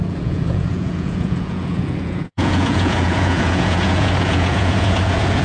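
Rice combine harvester's diesel engine running steadily. After a brief cut about two seconds in, it is close by and louder, with more rushing machine noise over the hum.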